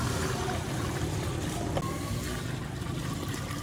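Milk pouring in a steady stream from several packs at once onto crushed ice in a large metal pot, a continuous splashing pour.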